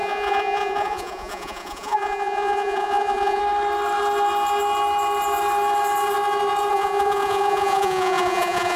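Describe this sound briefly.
WAP-4E electric locomotive's horn sounding two long blasts.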